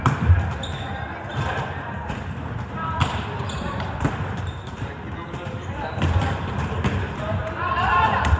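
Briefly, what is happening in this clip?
Volleyballs being passed, hit and bouncing on a hardwood gym floor: sharp, irregular smacks, a few much louder than the rest, over steady indistinct chatter of many players.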